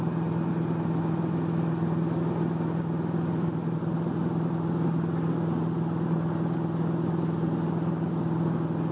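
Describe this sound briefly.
Motorboat engine running at a steady towing speed.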